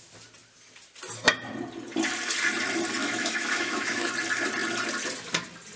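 A toilet flushing. There is a sharp click of the flush lever about one and a half seconds in, then water rushes loudly out of the tank into the bowl for about four seconds and ends with a knock. The water supply is shut off, so the tank drains without refilling.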